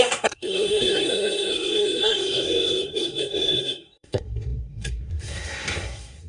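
Car horn sounding one steady blast of about three seconds, set off by a dog pawing at the steering wheel. A short voice comes just before it, and a low rumble follows.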